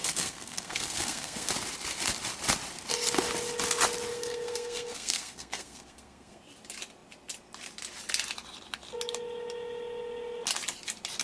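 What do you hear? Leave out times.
Telephone ringback tone heard through a phone's speaker.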